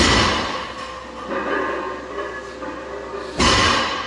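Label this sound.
impact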